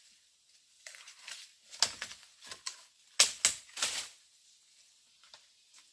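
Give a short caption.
Irregular rustling and crackling with several sharp cracks or snaps.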